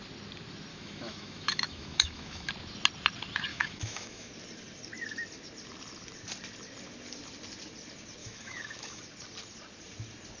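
A metal spoon clinks sharply against a small ceramic bowl about half a dozen times. After that, outdoor insects chirr steadily, with a couple of short bird chirps.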